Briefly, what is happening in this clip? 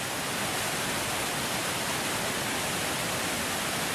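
A large waterfall on the Genesee River.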